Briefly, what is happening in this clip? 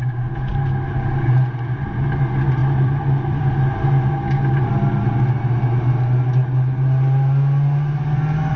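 Mazda MX-5 race car's four-cylinder engine heard from inside the cockpit, running at fairly steady revs with gentle rises and falls in pitch and two brief dips, over road rumble.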